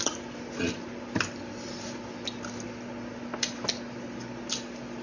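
Close-up eating sounds of someone eating fried seafood with their hands: chewing and mouth smacks with sharp clicks a handful of times, over the steady low hum of an electric fan.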